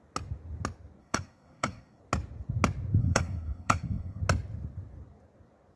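A tent stake being driven into the ground with a hand-held stone: about nine sharp strikes, roughly two a second, that then stop.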